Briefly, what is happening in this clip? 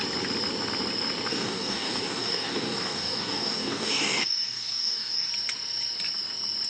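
Crickets chirping steadily, heard as a constant high tone.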